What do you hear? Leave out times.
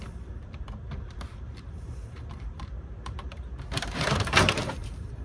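Scattered clicks and light clatter of small plastic and metal parts being handled while a DVD player is taken apart, with screws and plastic pieces knocking on a table.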